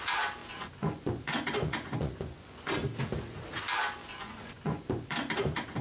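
Utility tub legs being pushed into the corner sockets of an upside-down molded tub, an irregular run of light knocks and clicks as they seat against the tub.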